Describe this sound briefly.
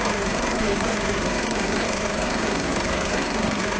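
Film projector running.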